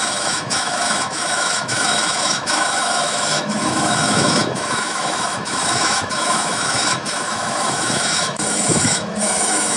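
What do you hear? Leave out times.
A power tool working wood: a continuous, even noise with many short clicks all through.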